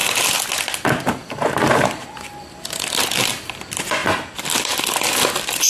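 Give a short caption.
Thin clear plastic bags crinkling and rustling as hands unwrap potted plants, in irregular bursts that start and stop.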